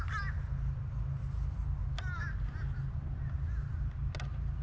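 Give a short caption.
A crow cawing in short, repeated clusters of calls, over a steady low rumble. A few sharp clicks cut in.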